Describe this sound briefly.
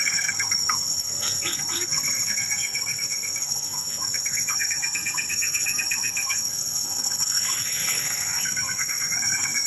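Outdoor field ambience: a steady, high-pitched insect drone.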